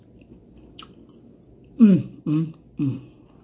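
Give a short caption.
Close-miked chewing of crispy fried chicken with its skin, wet mouth sounds broken by many sharp crunches and crackles scattered irregularly throughout.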